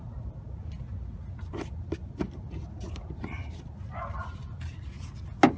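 Scattered light clicks and knocks as a rechargeable work light and hand tools are handled under the engine bay, with one sharp knock near the end as the light is set in place. A low steady hum runs underneath.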